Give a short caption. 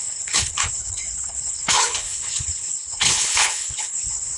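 Dodos, a chisel-bladed pruning pole, chopping into oil palm frond bases.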